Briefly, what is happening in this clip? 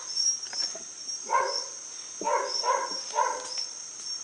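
A dog barking in short bursts, often two or three at a time, over steady chirping of night insects.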